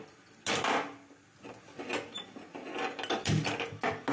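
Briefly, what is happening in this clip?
Stainless steel cookware being handled.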